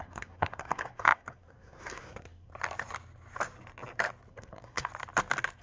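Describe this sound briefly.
Irregular crinkling, crackling and tearing of plastic packaging with scattered clicks, as a plastic Mini Brands capsule ball and its wrapping are handled and opened.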